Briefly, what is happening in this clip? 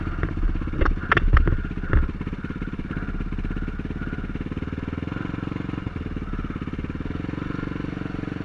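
Dirt bike engine running at low revs while the bike crawls over rock ledges, with frequent sharp knocks and clatter as it bumps over the rock.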